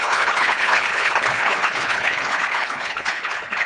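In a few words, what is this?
audience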